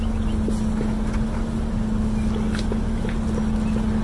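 Steady hum of a mass of honey bees in flight around a hive that a package colony has just been shaken into, with a few light knocks and clicks of handling.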